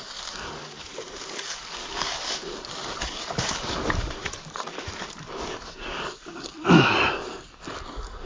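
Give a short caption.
A dirt bike being rolled slowly down a steep rocky slope with no engine heard: tyres and boots crunch through dry fallen leaves, with irregular knocks on rocks.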